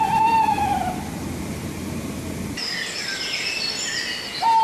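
An owl hoots: a long steady note that falls away at its end, once at the start and again near the end. From about halfway, songbirds of the dawn chorus sing high twittering phrases behind it.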